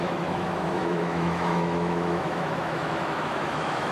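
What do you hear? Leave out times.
Jet airliner on final approach, its engine noise swelling as it comes closer.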